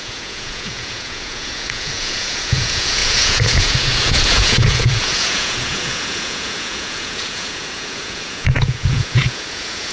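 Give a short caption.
Whitewater rushing around a kayak running a rapid, with paddle strokes and water splashing against the boat.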